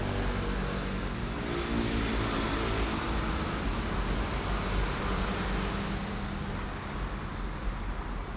Sec., Longhua St., Zhongli Dist., Taoyuan City - At the traditional market entrance
At the traditional market entrance, Traffic sound, Binaural recordings, Sony PCM D100+ Soundman OKM II
Taoyuan City, Taiwan, 29 November 2017, 08:51